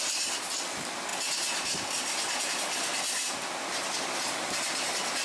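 Steel hand file rasping back and forth in a rectangular slot cut in square steel tubing, cleaning up the cut edges: a loud, continuous scraping with a rough, rhythmic grain.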